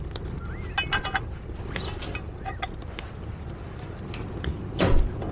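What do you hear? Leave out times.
Clatter of camp cooking gear being handled.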